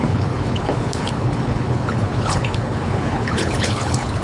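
Watery paper pulp sloshing and dripping as a wooden mould and deckle is dipped into a tub of slurry and lifted out, water draining through the screen back into the tub in many small drips.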